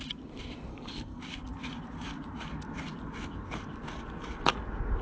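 Plastic fuel filter canister being unscrewed from its housing on a Mercury 50 hp four-stroke outboard with a 14 mm socket: faint, irregular light clicks and scrapes, about three a second, with one sharper click near the end.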